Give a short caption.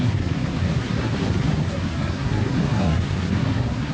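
Heavy rain mixed with steady city road traffic, a dense, continuous low rumble.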